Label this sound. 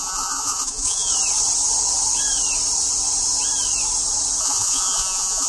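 bird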